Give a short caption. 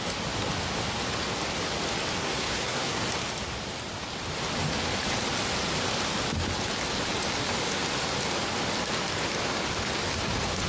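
Steady rain falling on leaves and surfaces, with scattered sharp drop hits.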